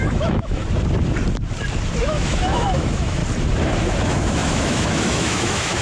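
Rushing, splashing water and wind buffeting the microphone as a multi-person raft slides down a water slide into the splash pool, with a few brief shouts from the riders.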